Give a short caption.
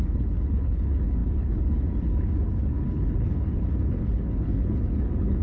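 Airbus A321neo engines and airflow heard from inside the passenger cabin: a steady, loud, low rumble with a faint, steady whine over it.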